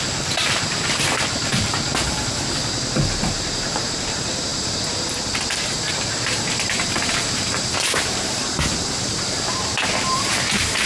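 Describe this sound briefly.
Steady high-pitched drone of insects, overlaid by irregular sharp clicks and knocks of handling.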